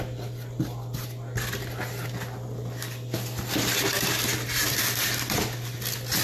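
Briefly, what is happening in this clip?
A cardboard gun box being opened and the plastic wrapping and packing inside it crinkling as they are handled.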